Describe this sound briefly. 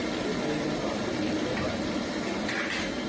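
Steady rushing of river water.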